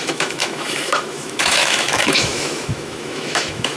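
Scissors cutting into a stiff plastic clamshell package: a series of sharp snips and clicks, with crinkling of the plastic around two seconds in.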